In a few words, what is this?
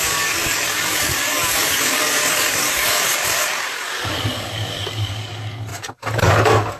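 power tool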